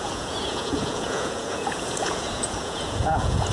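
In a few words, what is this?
fish splash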